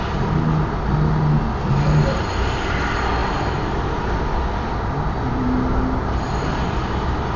Heleny Junkiewicz, Warszawa, Poland - Targówek
East side of Warsaw. Recorded from the 10th floor flat.
soundDevices MixPre-6 + Audio Technica BP4025 stereo microphone.
16 April 2018